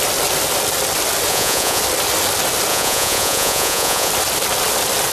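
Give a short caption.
Rain falling steadily on the city, a constant even hiss.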